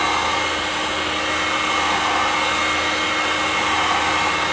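Gamma electric heat gun running steadily: a constant rush of blown air with a faint steady whine, heating a sheet of thin PVC pipe to soften and flatten it.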